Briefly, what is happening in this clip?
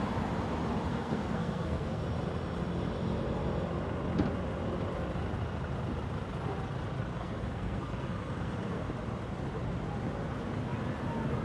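City street traffic: cars and other vehicles passing on the road.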